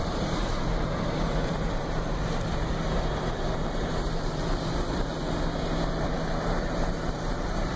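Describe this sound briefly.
Steady engine and road noise heard from inside the cabin of a moving car.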